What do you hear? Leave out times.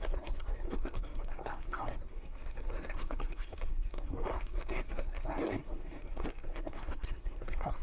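Close-miked chewing and wet lip-smacking on soft, fatty glazed pork belly: a dense run of sticky mouth clicks and squelches that never lets up.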